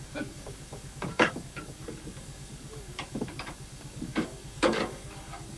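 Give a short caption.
Scattered clinks and knocks of a pot and kitchen utensils being handled.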